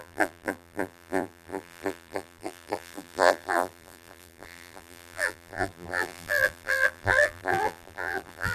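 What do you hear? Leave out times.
A 22-day-old Labrador Retriever puppy whimpering in a string of short whines.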